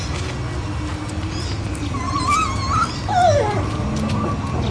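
Puppy whining while play-wrestling with another puppy: a wavering whine about two seconds in, then a short falling whimper, over a low steady background hum.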